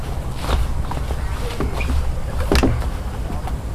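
Hands stirring and working ram, a powdery rice-husk ground bait, around a plastic bowl: scattered scratchy rustles and light knocks, one a little louder about three seconds in, over a low steady rumble.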